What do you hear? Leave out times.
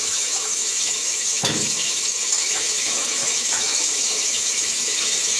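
Water running steadily into a steel bowl as raw chicken is washed by hand.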